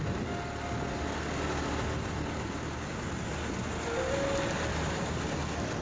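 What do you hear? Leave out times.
Steady wind and road noise of a motorcycle riding along, with faint short tones sounding now and then over it.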